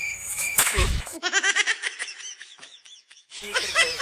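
A firecracker going off with one loud bang about a second in, followed by a rapid run of short, high-pitched chirps.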